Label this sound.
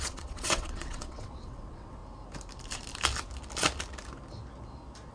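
card pack wrapper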